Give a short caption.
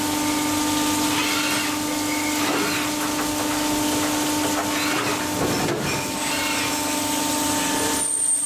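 Industrial metal-cutting machine running steadily as it machines the ends of clamped deformed steel reinforcing bars under coolant spray: a constant hum with a hiss and occasional sharp clicks.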